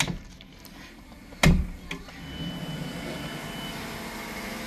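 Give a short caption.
Verandah sliding door being unlatched and opened: two sharp clicks of the latch.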